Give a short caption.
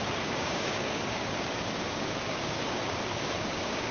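Waterfall and mountain stream cascading over boulders: a loud, steady rush of white water that never changes.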